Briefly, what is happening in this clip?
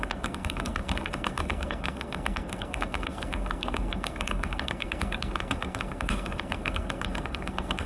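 Fast typing on an Akko SPR67 mechanical keyboard fitted with lubed Taroball switches, an FR4 plate and PBT keycaps: a dense run of keystroke clacks.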